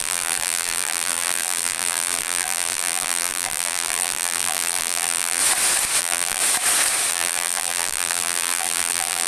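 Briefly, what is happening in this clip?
Several shuttle power looms running together, making a loud, steady, dense clatter of fast overlapping knocks.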